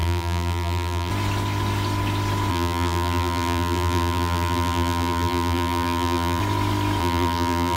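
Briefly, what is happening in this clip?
Aquarium filter pump running with a steady hum and a continuous wash of moving water.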